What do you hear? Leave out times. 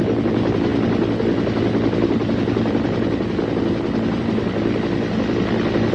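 Sikorsky HRS helicopter's engine and rotor running steadily: a continuous droning hum with a fast beat from the rotor.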